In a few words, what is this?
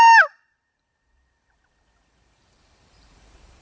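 game call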